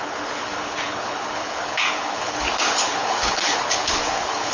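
Footsteps of a person walking across a room: irregular light knocks and clicks starting about one and a half seconds in, after a quiet start.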